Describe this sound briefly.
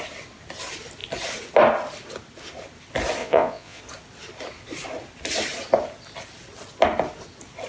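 A hand working soft cookie dough in a bowl, pressing and folding flour into it.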